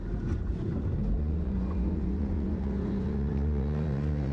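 Boat's outboard motor running under way; its pitch climbs about a second in as it speeds up, then holds steady.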